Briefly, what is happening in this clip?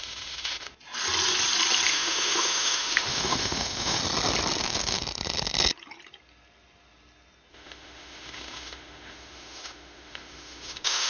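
Bathroom sink tap running in three separate bursts as a razor is rinsed under the stream.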